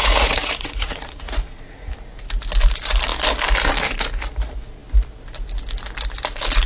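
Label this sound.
foil wrapper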